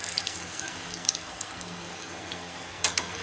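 Shallow frying oil crackling and popping in a pan while breaded bread rolls are lifted out with a steel spatula. A sharp knock about two and a half seconds in.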